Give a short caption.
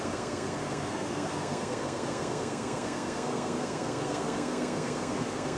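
Steady room noise: an even hiss with a faint low hum and no distinct events.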